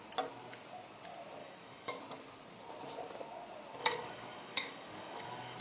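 Metal spoon and fork clinking and scraping against a plate while eating, with five sharp clinks spread through, the loudest near the end.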